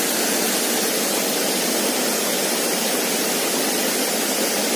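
Small waterfall spilling over rocks into a stream pool, a steady, even rush of water.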